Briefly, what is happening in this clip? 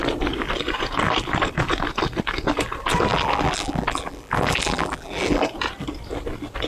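Close-up mouth sounds of a person biting into and chewing soft steamed buns in chili oil: wet chewing with many short, sharp lip smacks and clicks.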